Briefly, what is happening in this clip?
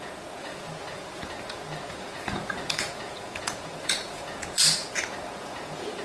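Small clicks and snaps of 3D-printed plastic clothes-peg parts being handled and worked apart.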